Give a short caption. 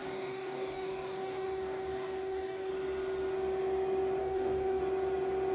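Indramat servo drive and power supply under test, spinning a bench servo motor.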